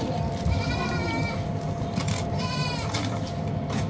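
Two faint goat bleats, a longer one about a second in and a shorter, wavering one near three seconds. A few light clicks sound between them.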